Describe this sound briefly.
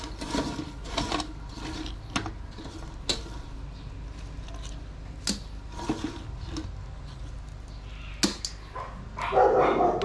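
Motor-driven meat grinder grinding raw chicken.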